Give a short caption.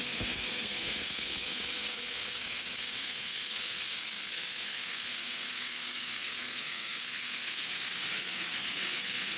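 Kaeser ASD 37 22 kW rotary screw air compressor running on load with its covers removed.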